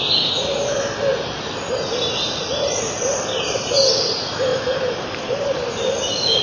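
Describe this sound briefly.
House martins twittering at the nest: short, high chirping calls come and go.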